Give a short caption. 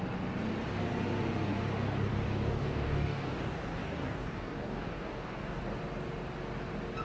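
Propane engine of a 2012 Nissan 5,000 lb forklift running.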